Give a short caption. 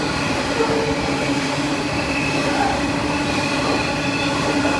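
Freight train of hopper wagons rolling steadily past on a curve: a continuous rumble of wheels on rail with a steady whine of wheel squeal over it.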